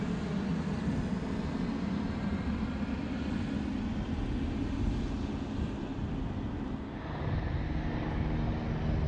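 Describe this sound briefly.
Pilatus PC-12 NGX's single Pratt & Whitney PT6E turboprop engine and propeller running at low power as the aircraft taxis: a steady turbine whine over a propeller drone.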